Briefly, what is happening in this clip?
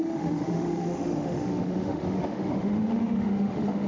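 A Thameslink electric multiple unit running along a station platform.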